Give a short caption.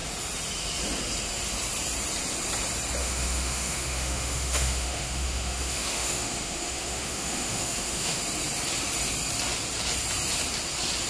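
Electric arc welding: the arc burning steadily, an unbroken hiss with a few small crackles.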